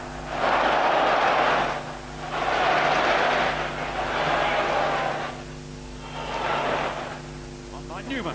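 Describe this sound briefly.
Stadium football crowd singing and chanting in celebration of a goal just scored.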